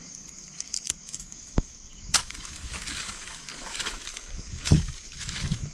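Rustling footsteps moving through undergrowth, starting about two seconds in with a few heavier steps near the end. A few sharp clicks come before them, and a steady high insect trill runs throughout.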